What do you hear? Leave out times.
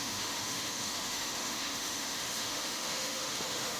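Tomato pieces in hot oil sizzling steadily in a steel kadai as the cooking winds down.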